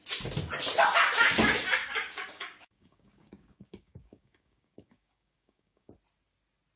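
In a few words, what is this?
cat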